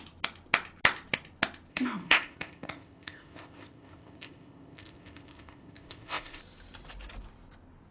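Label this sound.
clapping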